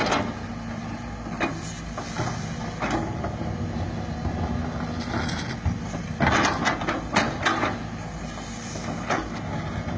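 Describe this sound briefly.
JCB JS205 tracked excavator's diesel engine running steadily under digging load, with repeated irregular scraping, knocking and crunching as the bucket digs into rocky soil.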